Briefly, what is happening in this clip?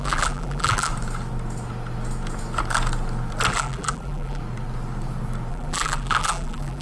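Typing on a Redragon Kumara K552 mechanical keyboard with lubed Outemu Red switches: irregular clusters of sharp key clicks, over a steady low hum.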